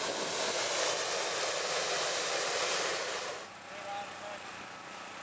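Hot-air balloon's propane burner firing in one long blast to heat the envelope as the balloon is stood up: a steady hiss that cuts off about three and a half seconds in.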